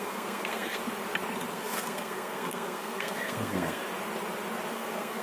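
A colony of honeybees buzzing steadily around an open hive as they are being installed, with a few faint clicks. One buzz drops in pitch about three and a half seconds in.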